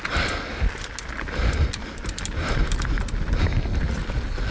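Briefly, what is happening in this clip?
Mountain bike riding fast down a gravel trail: tyres crunching over loose stones and the bike rattling, with constant quick clicks and knocks, over wind buffeting the microphone.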